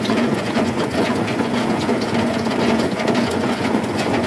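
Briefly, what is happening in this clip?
Heavy rain falling on a corrugated zinc roof: a dense, steady patter of countless drops on the metal sheets.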